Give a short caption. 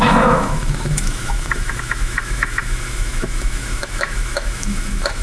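Small handling clicks and faint ticks as a soldering iron and wires are worked against tiny metal JST crimp terminals.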